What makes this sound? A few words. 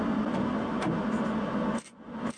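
workshop machinery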